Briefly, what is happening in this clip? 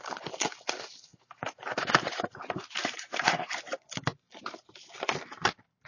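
Foil trading-card pack wrappers and plastic packaging crinkling and tearing in irregular bursts as hockey card packs are handled and opened.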